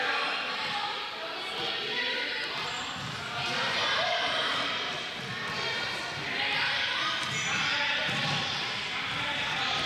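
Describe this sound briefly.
Indistinct voices echoing around a large sports hall, with repeated ball bounces and knocks on the hard floor.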